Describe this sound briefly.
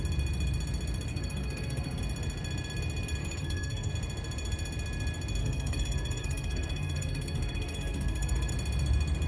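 Mechanical OSPA Saxby-type level-crossing bells ringing without a break, a rapid metallic clatter that warns of an approaching train.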